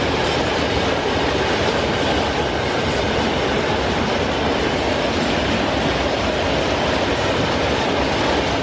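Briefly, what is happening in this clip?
Freight train of covered grain hopper wagons rolling past close by at a steady speed: the steady, loud noise of steel wheels running over the rails, wagon after wagon.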